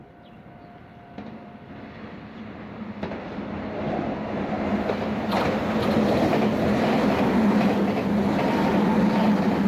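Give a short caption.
Meitetsu electric trains passing through the station, one a 2200 series.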